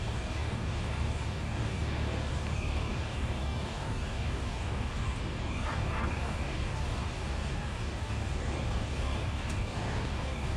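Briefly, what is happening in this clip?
Cessna 172S's four-cylinder Lycoming engine and propeller droning steadily, heard inside the cabin.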